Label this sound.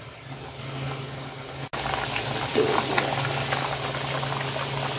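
boiling curry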